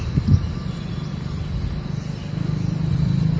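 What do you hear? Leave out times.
Outdoor ambience: a steady low rumble with a few soft bumps, and a faint, thin high tone held throughout.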